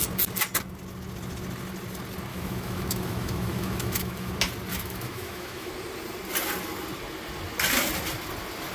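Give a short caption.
Ratcheting wrench clicking in short runs as it backs out the screws holding down a condenser fan guard, over a steady mechanical hum.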